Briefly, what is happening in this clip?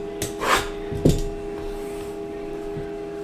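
Cardboard Donruss baseball hobby boxes sliding and rubbing against each other as they are handled and lifted off a stack.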